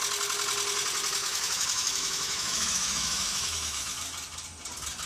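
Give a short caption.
Nissan truck engine running with a steady, rapid rattling clatter, the sound of a worn timing chain that needs replacing.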